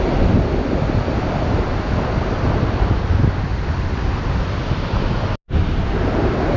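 Steady rushing of Vernal Fall heard close up in its spray, with wind buffeting the microphone. The sound cuts out completely for an instant about five and a half seconds in.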